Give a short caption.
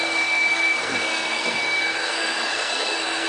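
Hoover Heavy Duty BrushVac S1137 handheld vacuum cleaner running steadily with a high motor whine and a lower hum that drops in and out, plus a few light knocks as it is moved about. Its brush bar stops when pressed against the sofa, which the owner puts down to the drive belt needing replacement.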